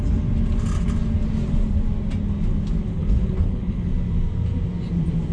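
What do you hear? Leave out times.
Low-floor tram running along its track, heard from inside the car: a steady low rumble of wheels and running gear with a faint steady whine above it and a few light clicks.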